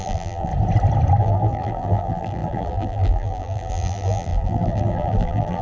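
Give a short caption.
Scuba diver breathing through a regulator, heard underwater through a camera housing.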